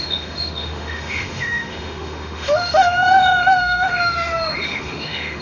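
A rooster crowing once about halfway through, its final note held for about two seconds, with small birds chirping now and then.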